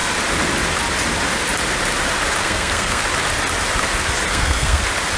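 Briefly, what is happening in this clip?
Torrential rain pouring steadily.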